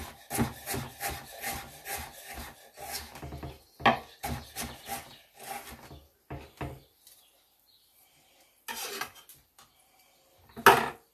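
Chef's knife slicing elephant garlic on a wooden chopping board: a run of quick knocks of the blade against the wood for about eight seconds, then a pause and a single sharper knock on the board.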